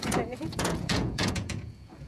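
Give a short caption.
A person laughing.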